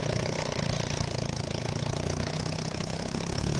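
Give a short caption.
A motor vehicle running steadily under way, a loud continuous engine and road noise.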